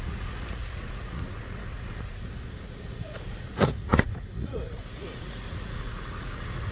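Pickup truck engine idling steadily, with two sharp knocks close together about three and a half seconds in as a camouflage bucket is set down and handled on the grass.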